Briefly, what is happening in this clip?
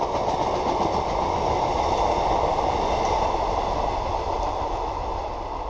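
An MBTA commuter train hauled by an MPI HSP46 diesel locomotive passes at speed.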